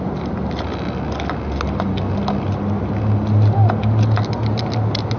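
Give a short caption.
Cats eating from foam food trays: irregular wet clicks and smacks of chewing and lapping.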